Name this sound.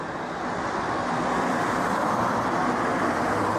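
road traffic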